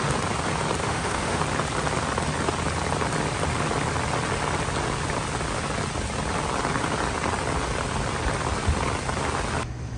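Steady heavy rain falling on wet pavement, grass and standing puddles. About nine seconds in it cuts off abruptly to a much quieter room tone.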